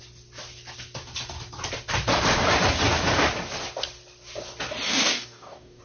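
Dogs panting and scuffling, a rough stretch of noise about one and a half to three and a half seconds in and a shorter burst near the end.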